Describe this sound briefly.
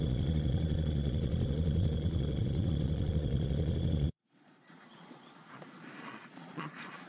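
Fishing with a spinning rod from a boat: two short swishes of a cast, with light ticking of the line being retrieved between them.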